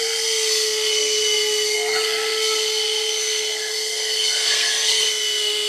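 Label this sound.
vacuum cleaner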